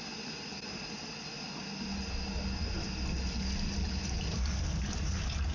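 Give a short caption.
Kitchen faucet running a steady solid stream into a stainless steel sink, its aerator removed.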